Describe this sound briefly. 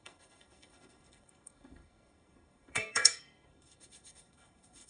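Paintbrush strokes scratching and rubbing across paper.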